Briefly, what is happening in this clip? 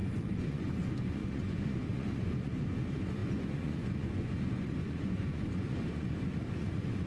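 Cabin noise inside a Boeing 787-8 airliner on final approach: a steady low rumble of engines and airflow, with a faint steady high whine.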